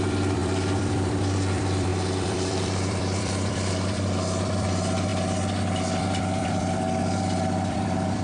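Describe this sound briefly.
Straight-piped Claas Axion tractor's diesel engine running under steady load while pulling a cultivator, a loud, steady exhaust note.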